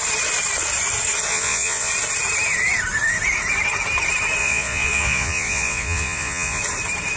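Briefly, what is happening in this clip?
Small electric drive motor and gearbox of a Bwine Q111 RC tracked crawler whining as it drives, the pitch rising and falling with the throttle.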